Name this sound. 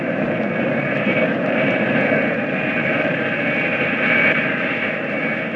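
jet engine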